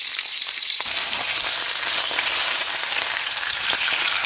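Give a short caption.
Garlic slices and a fish fillet frying in oil in a frying pan.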